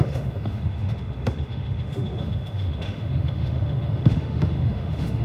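Outdoor basketball court sounds: scattered short knocks and thuds of ball and feet over a steady low rumble of wind or handling on the microphone. A faint, fast-pulsing high trill sounds from about half a second in until past the middle.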